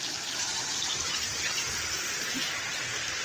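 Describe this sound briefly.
Small fountain jets splashing into a shallow pool.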